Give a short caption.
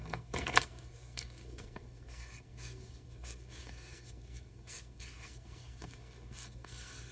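Felt-tip markers scratching and rubbing across journal paper while coloring.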